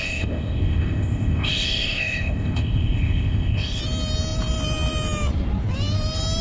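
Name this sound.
cat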